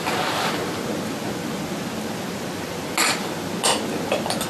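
Two sharp clicks about half a second apart, about three seconds in, then a few fainter ticks: small glass petri dishes knocking against each other and the tub as they are handled. Otherwise near silence.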